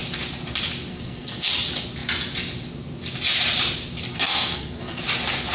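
Sheets of paper rustling and sliding in several short, crisp bursts as a document is handled and leafed through.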